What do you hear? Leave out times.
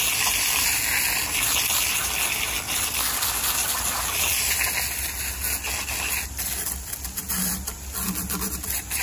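Garden hose spray nozzle jetting water onto an aluminum anthill casting and a plastic folding table, washing the soil off the casting: a steady hiss and splash of spray.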